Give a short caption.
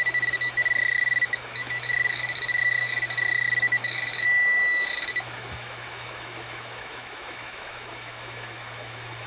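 Garrett Pro Pointer pinpointer sounding its high-pitched alert as it is probed through loose dug soil.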